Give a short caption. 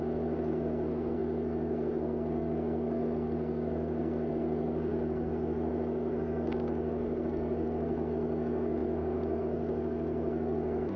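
Knobby Pirelli Scorpion Rally dual-sport tyres droning on asphalt under a motorcycle at speed.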